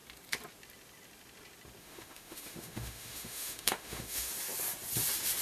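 Hands pressing and rubbing a glued paper panel flat onto a card: a dry, papery rustling that builds through the second half, with a couple of sharp taps.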